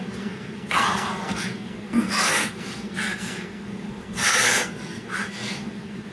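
A man breathing hard from the exertion of burpees: four loud, forceful exhales about one to two seconds apart, the strongest about two-thirds in.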